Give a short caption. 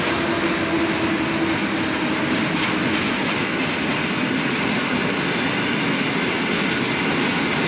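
PKP Intercity passenger coaches rolling past close by, a steady rumble of wheels on rail.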